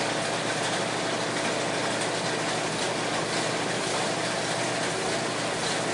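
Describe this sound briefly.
8 hp single-cylinder Briggs & Stratton engine of a Craftsman 827 snow blower running steadily as it warms up off choke.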